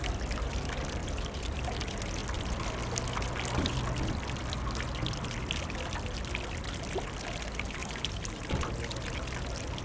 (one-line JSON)
{"title": "Fountain, Nova Gorica, Slovenia - Fountain near the municipality building", "date": "2017-06-06 16:30:00", "description": "The sound of the water from the fountain near the municipality building in Nova Gorica.", "latitude": "45.96", "longitude": "13.65", "altitude": "99", "timezone": "GMT+1"}